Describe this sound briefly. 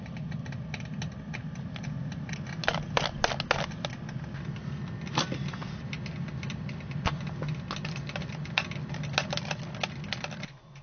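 A steady low hum with scattered clicks and taps of gear being handled.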